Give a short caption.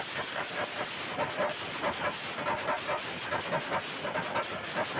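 Chenda melam: a large ensemble of chenda drums beaten fast with sticks in a dense, driving rhythm, with elathalam hand cymbals adding a steady clashing hiss.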